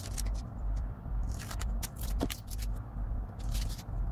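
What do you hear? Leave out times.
Paper rustling and scraping on a desk, with scissors snipping through kraft paper, in short scattered bursts.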